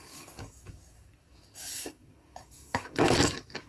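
Soft handling sounds of hands working cotton yarn with a metal crochet hook: a few short rustles, the loudest about three seconds in.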